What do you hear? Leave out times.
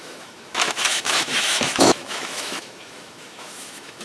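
Claw hammer driving small nails through wooden battens into a plank panel.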